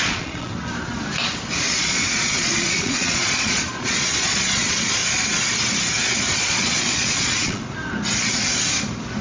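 Aerosol spray can of primer hissing in a series of short and long bursts as a coat is laid on, the longest pass lasting about three and a half seconds, with a sharp click about a second in.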